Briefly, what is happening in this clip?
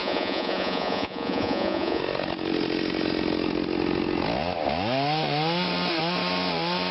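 Chainsaw cutting through the base of a large tree trunk at high revs.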